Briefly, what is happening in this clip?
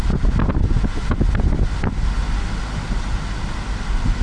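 Steady engine and road rumble of a moving car, heard from inside the vehicle.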